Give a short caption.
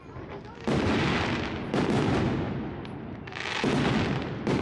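Aerial firework shells bursting overhead.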